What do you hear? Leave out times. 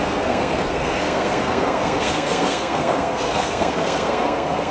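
Metrowagonmash metro train heard from inside the car while running at speed through the tunnel: a steady loud rumble with several humming tones from the drive, and occasional clacks from the wheels on the rails.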